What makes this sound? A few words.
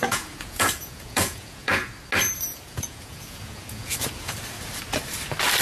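tool strikes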